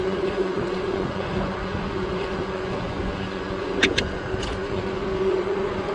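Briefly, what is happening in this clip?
Wind and road noise from a bike rolling along a paved road, with a steady low hum.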